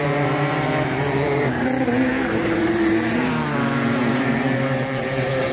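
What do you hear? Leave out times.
Several winged micro sprint car engines racing at high revs, the sound steady and loud.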